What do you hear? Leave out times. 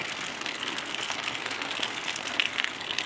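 Steady rain falling, an even hiss of many small drop ticks.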